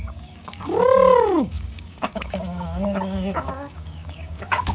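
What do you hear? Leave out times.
Shamo-type game chickens clucking.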